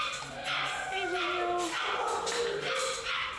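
Dogs in shelter kennels yipping and whining, a string of short high calls coming every half second or so.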